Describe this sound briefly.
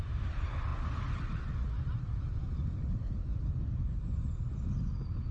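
Wind buffeting the microphone while riding a bicycle outdoors: a loud, steady, deep rumble.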